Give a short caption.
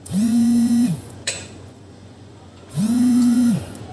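Mobile phone vibrating with an incoming call.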